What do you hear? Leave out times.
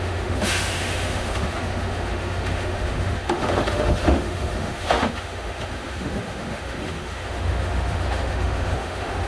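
Heavy diesel earthmoving machinery at work.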